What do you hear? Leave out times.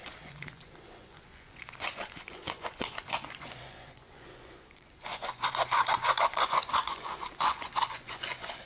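Knife scraping and cutting flesh off a skinned goat head in quick rasping strokes, coming in bursts with short pauses between.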